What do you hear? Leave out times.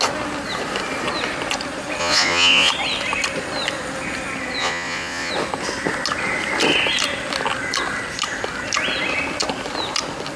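Close-up mouth sounds of a person eating grilled frog: wet lip-smacks and chewing clicks at irregular intervals, with scratchy bursts as the meat is bitten and torn.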